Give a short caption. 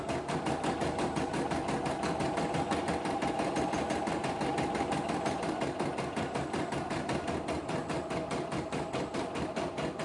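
CNY E960 computerised embroidery machine stitching a design: a rapid, even needle clatter over the motor's hum.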